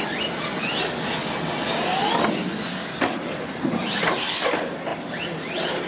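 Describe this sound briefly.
R/C monster truck driven hard on a concrete floor: its motor whines up and down with the throttle, the tyres scrub and squeal, and sharp knocks come from bumps and landings.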